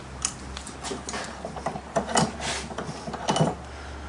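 Steel rod scraping and knocking against the jaws of a bench vise as it is bent by hand and pulled free: an irregular run of sharp clicks and scrapes, loudest in the second half.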